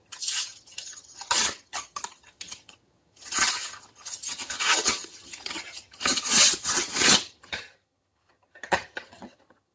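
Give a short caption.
Clear protective plastic film being peeled off a black plastic monitor stand in several long pulls.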